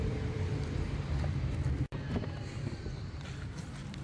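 Road vehicle noise: a steady low rumble, broken by a brief sudden dropout about one and a half seconds in.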